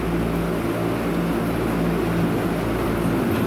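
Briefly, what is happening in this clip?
Steady mechanical hum and low rumble of barn machinery.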